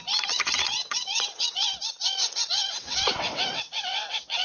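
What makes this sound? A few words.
rifle shot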